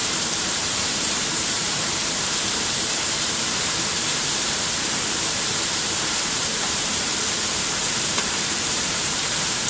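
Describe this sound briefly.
Steady rain falling on a paved courtyard, an even hiss with no breaks.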